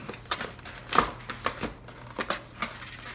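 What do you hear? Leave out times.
Steady low hum with a few faint handling clicks.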